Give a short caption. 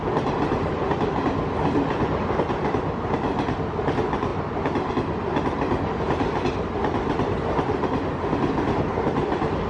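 Locomotive air horn sounding two long blasts.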